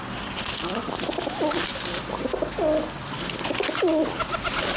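Feral rock pigeons cooing: a series of low, bending calls starting about a second in, mixed with quick light clicks and taps of beaks pecking seed from a hand.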